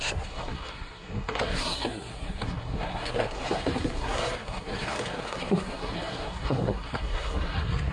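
Wind buffeting the microphone over water splashing and slapping against a playboat kayak's hull as it is paddled through choppy waves, with one sharper slap about two-thirds of the way through.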